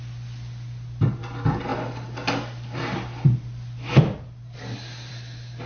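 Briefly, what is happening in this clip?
Thick cedar shelf plank knocking and scraping as it is worked onto steel square-bar wall brackets.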